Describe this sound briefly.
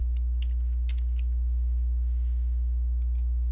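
Computer keyboard keys and mouse clicks while a value is entered in a software dialog.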